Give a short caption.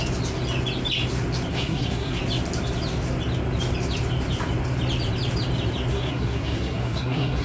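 A brood of chicks peeping continuously, many short high chirps overlapping.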